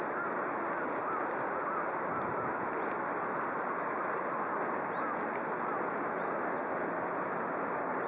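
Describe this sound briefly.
Steady outdoor rushing noise, wind in the grass and on the microphone.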